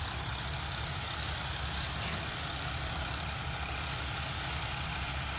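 John Deere 5310 tractor working a gearbox-driven super seeder through the field, heard from a distance as a steady low engine drone with no change in pitch. The tractor runs quietly under this load.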